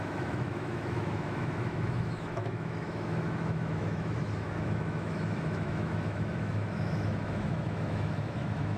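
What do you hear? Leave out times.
John Deere 4960 tractor's six-cylinder diesel working under load while the Kuhn Knight 8124 Slinger spreader flings manure, a steady, dense mechanical noise.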